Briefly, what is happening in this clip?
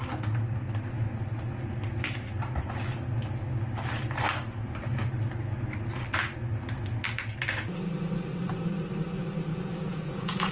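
Green cabbage being peeled and cut with a chef's knife on a wooden cutting board: leaves snapping and crunching, and the blade striking the board in irregular knocks that come thicker in the later part. A steady low hum runs underneath, stepping in pitch a few times.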